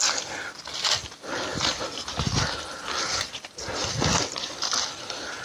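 Footsteps and rustling through dry leaves and brush in woodland undergrowth: irregular crunches roughly once a second.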